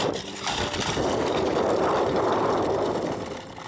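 Small plastic wheels of a toy doll stroller rolling over gravel, a steady grainy rattle. It dips briefly about half a second in and fades away near the end.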